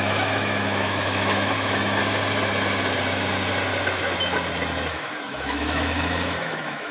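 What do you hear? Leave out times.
Caterpillar D6R XL bulldozer's diesel engine working hard while pushing soil and brush on a slope.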